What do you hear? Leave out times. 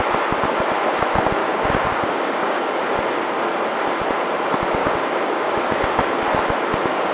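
Wind rushing over the onboard camera of a Volantex Ranger 1600 RC plane in flight, under the steady hum of its electric motor and propeller.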